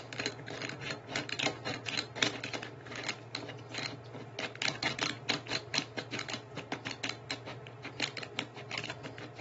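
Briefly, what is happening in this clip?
Homemade wooden vise being cranked by its bolt handle, the steel threaded rod turning in the coupling nut as the wooden jaw slides: a fast run of faint metallic clicks and scrapes.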